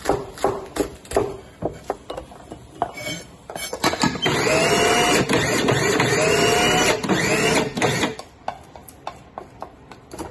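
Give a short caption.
Kitchen knife chopping a leek on a wooden cutting board.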